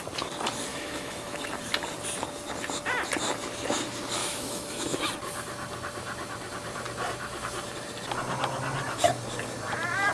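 Boxer dog panting, with several short, high rising-and-falling whimpers in the last few seconds, typical of newborn puppies squeaking.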